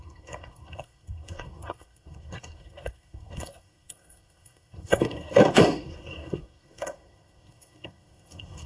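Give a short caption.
Irregular knocks and clatters of tools and parts being handled during work on a tractor.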